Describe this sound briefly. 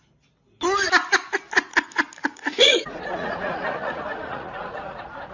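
A person laughing.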